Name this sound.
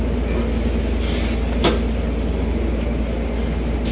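knock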